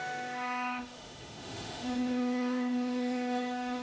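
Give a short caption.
CNC router spindle routing grooves into a solid wood panel: a steady whine over a strong hum, holding one pitch as the bit cuts.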